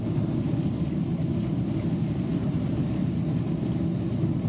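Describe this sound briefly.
Jet airliner's engines at takeoff thrust, heard from inside the cabin: a loud, steady, deep noise that holds level through the takeoff roll and the liftoff into the climb.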